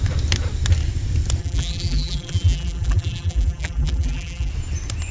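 Outdoor forest ambience: a steady low rumble with scattered faint clicks and a single thin bird call about one and a half seconds in that rises briefly and then falls, with faint high chirps near the end.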